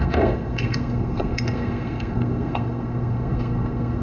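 Handling of a BYK-Gardner multi-blade cross-cut adhesion tester on a coated sample in a metal holder, just after the cut: one sharp click about a third of a second in, then a few faint ticks.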